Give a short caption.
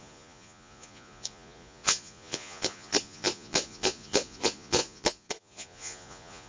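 Sharp hammer strikes: a single blow.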